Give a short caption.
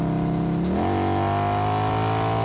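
Motorbike-type engine sound.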